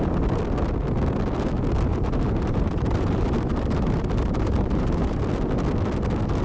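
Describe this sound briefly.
Steady wind rushing over the microphone of a motorcycle riding at speed, with engine and road noise beneath it.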